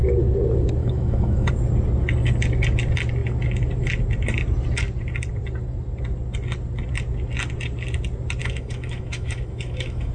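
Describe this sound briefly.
A cat crunching dry kibble from a plastic tray.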